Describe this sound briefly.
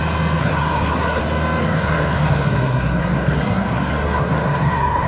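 Farm tractor's engine running under load as it works a rotary tiller through paddy mud, growing louder as it draws near.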